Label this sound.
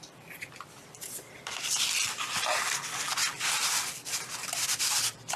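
plastic packaging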